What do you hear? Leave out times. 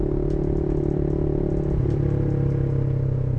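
BMW G310 RR's single-cylinder engine running through an aftermarket exhaust as the bike slows down.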